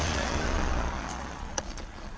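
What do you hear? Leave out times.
A car passing close by on the road.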